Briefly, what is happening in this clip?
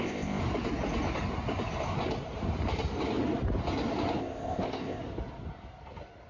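Kintetsu electric train passing close at speed, its wheels clicking over the rail joints as it goes by.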